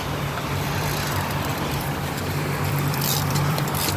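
A steady low motor hum under a haze of outdoor background noise.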